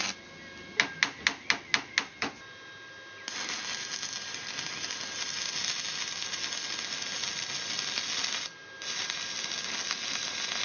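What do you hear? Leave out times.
Stick-welding arc from a Parkside PISG 80 A2 inverter welder at its 80 A maximum, a 2.5 mm electrode crackling and hissing as it burns along 6 mm steel plate.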